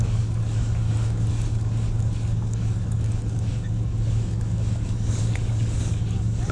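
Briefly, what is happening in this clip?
Steady low engine drone, with an even haze of outdoor noise over it.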